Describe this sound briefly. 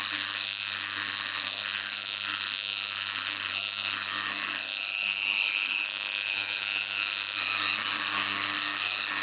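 Handheld electric engraving pen buzzing steadily as its tip engraves into polished black granite, with a bright scratchy hiss from the point on the stone.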